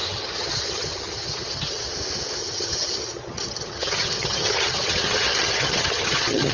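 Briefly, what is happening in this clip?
Small Keller Vulkan firework fountains burning.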